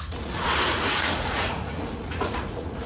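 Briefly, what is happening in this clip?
Cardboard box packaging and foam inserts rustling and scraping as a new laptop is unpacked, with paper crinkling.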